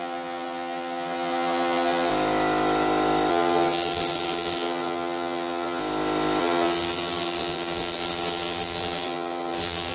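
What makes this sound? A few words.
spray gun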